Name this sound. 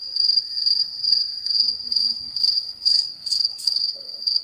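cricket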